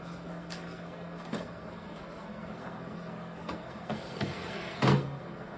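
A few light knocks and clicks of objects being handled, the loudest a short clatter a little past halfway, over a steady low hum.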